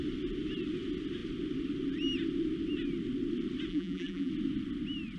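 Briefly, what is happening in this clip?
American oystercatcher (pilpilén) giving short, arched whistled calls, about seven at irregular intervals, over a steady low background rumble.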